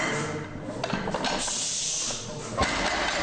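A conventional barbell deadlift: a forceful exhale from the lifter around one and a half seconds in, then the loaded bar with its plates set back down on the gym floor with a single sharp thud a little after two and a half seconds in.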